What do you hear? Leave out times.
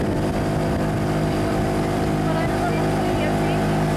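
Small motorboat's engine running steadily at cruising speed, with water rushing along the hull and wind on the microphone.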